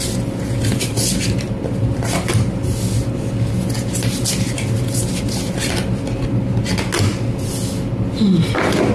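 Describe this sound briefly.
Tarot cards being handled on a table: scattered soft rustles and clicks of cards being pulled and laid down, at irregular intervals over a steady low hum.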